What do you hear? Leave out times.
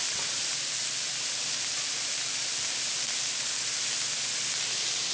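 Beef slices sizzling on a ridged electric grill pan: a steady hiss.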